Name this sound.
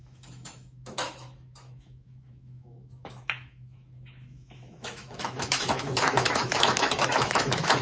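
applause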